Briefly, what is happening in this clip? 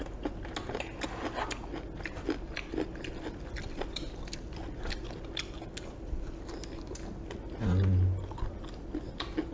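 Close-miked chewing and biting of crunchy fried chicken, with many small crisp crunches and clicks of the batter.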